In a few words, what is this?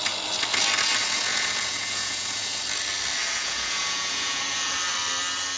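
angle grinder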